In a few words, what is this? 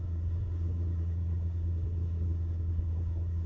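car engine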